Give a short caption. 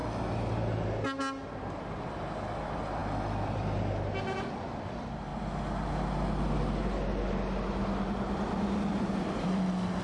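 A convoy of heavy trucks, mostly Scania tractor units, drives past on a wet road: a steady mix of engines and tyre noise.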